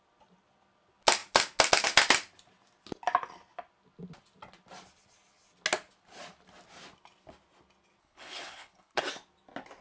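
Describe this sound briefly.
Plywood parts being handled and fitted together on a workbench: scattered sharp wooden clacks and taps, with a few quick runs of knocks.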